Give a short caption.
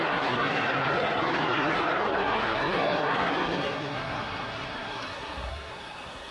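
Boeing 787-9 airliner landing on a wet runway.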